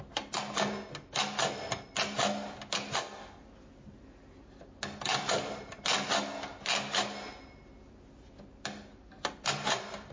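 Wolverine tin toy adding machine being worked by hand: its thin metal number strips are pulled down by a finger and shoot back, making loud, sharp metallic clicks and clacks. Three bursts of rapid clicking with short pauses between, one for each number entered.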